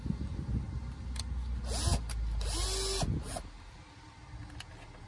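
Bosch cordless drill run twice in short trigger pulls, its motor spinning up and winding down each time, the second run about a second long. Light handling knocks come before it, with a low wind rumble throughout.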